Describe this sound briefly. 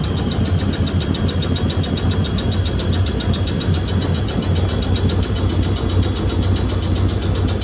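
Washing machine drain pump running with a steady low hum, with a faint high whine that creeps up in pitch. It is pumping out slowly, which the owner puts down to debris the wash has dislodged, probably caught in the pump filter.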